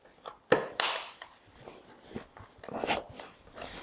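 A few light clicks and taps of a metal drop-leaf table hinge being handled and set into place on a wooden tabletop. The two sharpest come close together about a second in, with softer handling taps later.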